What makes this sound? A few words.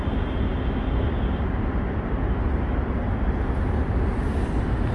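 ambient noise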